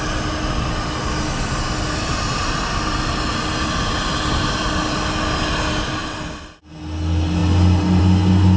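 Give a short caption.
Airport apron noise: steady whine and drone of parked aircraft and ground equipment running.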